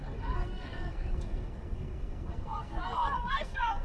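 Voices shouting across an open lacrosse field, faint at first and louder about three seconds in, over a steady low rumble.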